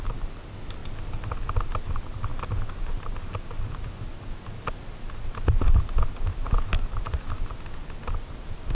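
Fat-tyre bike rolling over a dirt trail covered in dry fallen leaves: irregular crackling and clicking of leaves under the tyres and rattling of the bike over a steady low rumble, with heavier knocks about five and six seconds in.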